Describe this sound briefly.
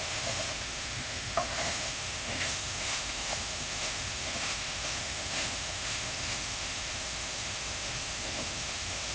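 Sliced bitter melon and ground beef sizzling in a frying pan while a wooden spatula stirs them, with irregular sharp knocks of the spatula against the pan.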